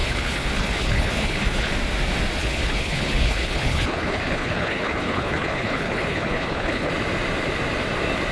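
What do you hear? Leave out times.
Floodwater from Shihmen Dam's fully opened floodgates rushing and crashing down below the dam.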